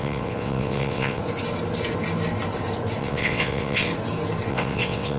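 Small toothbrush cleaning brush scrubbing the inside of a bathroom floor drain, with faint scratching strokes that grow a little stronger about four seconds in. A steady low hum runs underneath.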